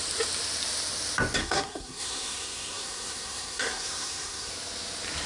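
Fried onions sizzling in a non-stick frying pan, with a few quick clatters of a metal spatula against the pan about one and a half seconds in and another knock near four seconds as the onions are scraped out. The sizzle thins out after about two seconds.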